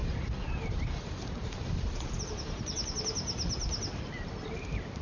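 A songbird sings a fast, high trill of evenly repeated notes, about two seconds long, in the middle, with a few other faint bird chirps around it. A low rumbling background noise runs underneath.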